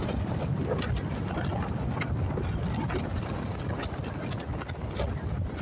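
Strong wind buffeting the microphone: a steady, heavy low rumble.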